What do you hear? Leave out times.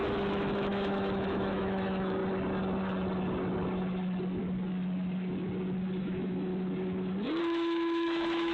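Electric motor and propeller of an E-flite Pitts S-1S RC biplane, heard from a camera on the plane.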